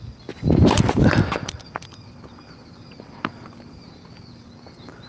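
A tennis serve: the racket strikes the ball a little over half a second in, a short cluster of sharp hits lasting under a second. A single sharp knock follows about three and a half seconds in. Faint, repeated high chirping runs throughout.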